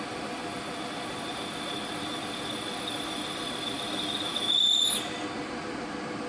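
Vertical milling machine running with an end mill cutting along the edge of a large metal tube, a steady hum of spindle and cut. A high squeal from the cutter builds and peaks loudly for about half a second some four seconds in, then drops back to the steady hum.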